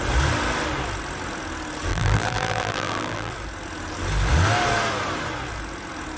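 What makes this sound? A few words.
car engine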